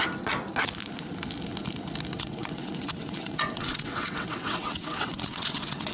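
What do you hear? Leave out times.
Metal spork scraping and clicking against a cast-iron skillet as an omelette is folded over, over the crackle of eggs cooking in the hot pan.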